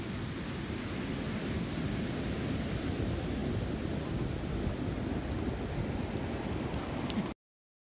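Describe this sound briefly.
Ocean surf washing up on a sandy beach, with wind buffeting the microphone.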